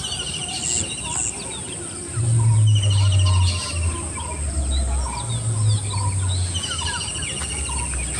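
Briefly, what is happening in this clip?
Birds calling in short repeated trills and chirps over a steady high-pitched insect drone, with bursts of low rumble now and then.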